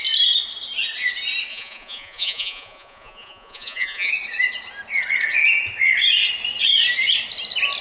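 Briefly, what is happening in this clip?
Many birds chirping and twittering in overlapping bursts of short, high calls, over a faint steady high tone.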